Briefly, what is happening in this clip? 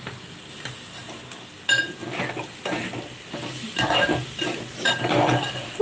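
Metal slotted spatula stirring a thick chicken curry in a metal pot, mixing in freshly added salt.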